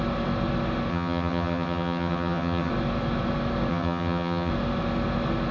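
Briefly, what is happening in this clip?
A small electric fan or motor runs with a steady hum, broken by a few light ticks.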